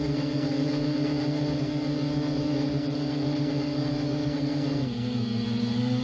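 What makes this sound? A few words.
drone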